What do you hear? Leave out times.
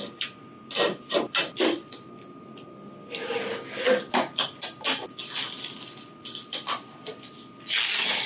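Plastic packing tape being peeled off and plastic wrapping crinkling as packing material is stripped from a printer finisher: an irregular run of sharp clicks and crackles with a few longer rustles.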